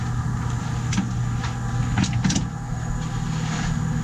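A golf cart's front-mounted electric winch runs steadily, hauling the cart up into a pickup truck bed, with a few sharp clicks and knocks from the strap and cart along the way.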